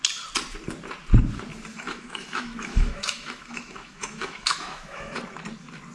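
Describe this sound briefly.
Close-up sound of a person eating rice and curry by hand: wet chewing and mouth smacks with fingers working the food on the plate, and a few dull thumps.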